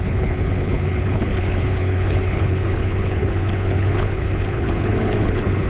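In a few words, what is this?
motorcycle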